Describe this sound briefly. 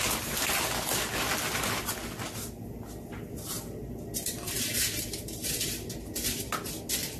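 Kitchen handling sounds of seasoning a fish on aluminium foil.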